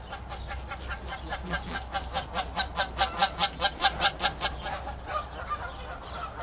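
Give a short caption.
Birds calling: many short pitched calls overlapping.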